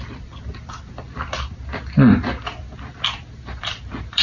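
Close-up chewing of a crispy breaded fried chicken tender: a run of small crunches and mouth clicks, with a short low hum about one and a half seconds in.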